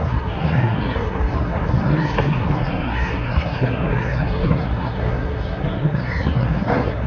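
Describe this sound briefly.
Outdoor ambience: birds calling throughout over a steady low rumble.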